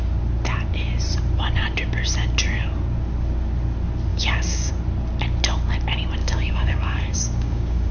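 A woman whispering in short phrases, over a steady low hum.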